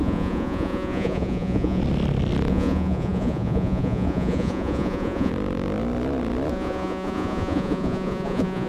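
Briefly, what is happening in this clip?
KTM 450 supermoto's single-cylinder four-stroke engine, heard from the rider's helmet camera and very loud, its pitch rising and falling again and again as it is revved hard, shifted and backed off under racing load.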